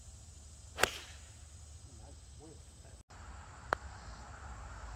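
A driver strikes a golf ball off the tee with a sharp crack about a second in. Just under three seconds later a putter taps a ball with a lighter, ringing click.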